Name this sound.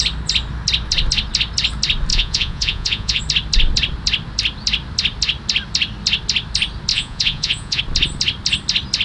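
bird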